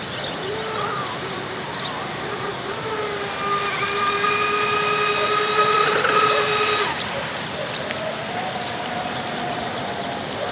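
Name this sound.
RC boat motor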